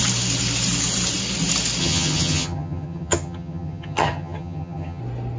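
Kitchen faucet running as humidifier parts are rinsed under it, cutting off about two and a half seconds in. Then two sharp clicks, the second louder.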